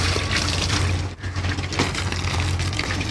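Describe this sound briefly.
Water spraying from a hose onto a tractor, splashing off its body and tyres.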